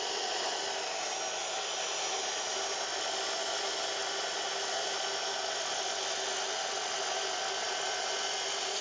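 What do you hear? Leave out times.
Power saw's motor running continuously as it cuts through steel rebar, with a steady high whine.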